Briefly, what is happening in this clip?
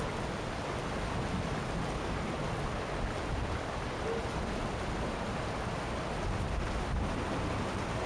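Heavy downpour falling in a steady hiss on pavement and a porch roof.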